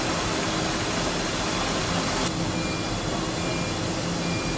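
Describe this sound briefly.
Steady hum and whir of ice cream factory machinery around stainless mixing tanks whose agitators are stirring the chocolate mix, with a few steady whining tones.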